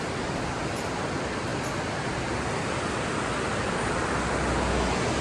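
Steady wind noise on the microphone: an even rushing hiss with a low rumble that swells a little near the end.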